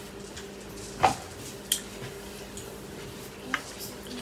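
A few small clicks and taps from red plastic cups being handled, over a steady low hum.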